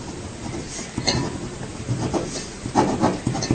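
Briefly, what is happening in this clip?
Pen writing on paper: faint, irregular scratching strokes of the tip across the sheet.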